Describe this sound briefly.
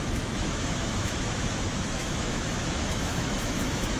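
Iguazu Falls: a massive volume of water pouring over the cliffs, heard as a loud, steady, dense rush with no let-up.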